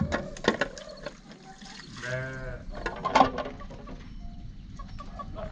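A single short bleat of farm livestock about two seconds in, amid a few scattered knocks and clatter.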